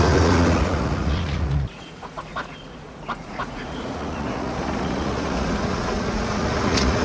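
A car engine running steadily, cut off abruptly about one and a half seconds in. A quieter stretch follows with a few short duck quacks and a slowly rising rush of noise.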